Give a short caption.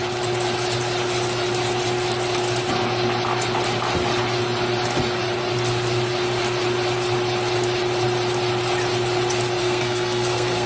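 Grizzly G1007 mill-drill running with a steady hum while a twist drill bores into a 6061 aluminum bar held in the vise, with a few faint ticks.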